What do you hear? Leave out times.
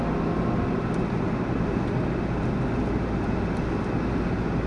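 Inside the cabin of a 2017 Tata Tigor being driven in traffic: steady engine and road noise.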